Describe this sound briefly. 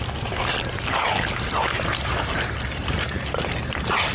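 Wooden spatula stirring chunks of raw mutton through wet masala in a clay pot, making irregular wet squelches and scrapes.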